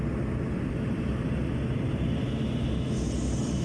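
Light aircraft's engine and propeller running steadily, a loud low drone heard from inside the cabin, with a higher rushing hiss joining near the end.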